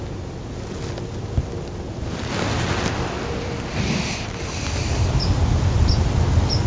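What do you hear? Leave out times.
Outdoor ambience at dusk.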